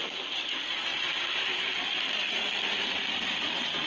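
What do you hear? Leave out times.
H0-scale model locomotive and train running along the layout track: a steady whirr and rumble of the small motor and wheels on the rails, with occasional sharp clicks.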